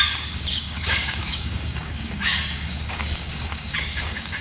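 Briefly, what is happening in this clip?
Birds calling.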